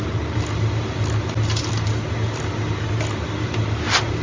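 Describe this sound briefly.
Steady low hum.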